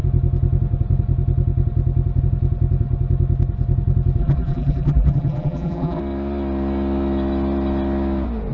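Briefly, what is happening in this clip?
Side-by-side UTV engine heard from inside the cab.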